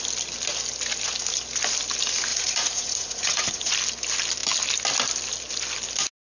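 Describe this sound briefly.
A spatula stirring and folding a pasta mixture in a plastic mixing bowl: a wet, scraping hiss with scattered clicks and knocks of the spatula against the bowl.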